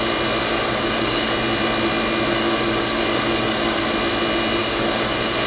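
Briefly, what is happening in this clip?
Vintage Tecumseh AJM hermetic compressor in a Fedders window air conditioner running with a steady hum, a stack of even tones that holds unchanged throughout.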